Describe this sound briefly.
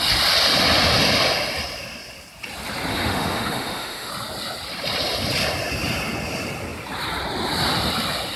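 Sea waves breaking and washing onto the shore.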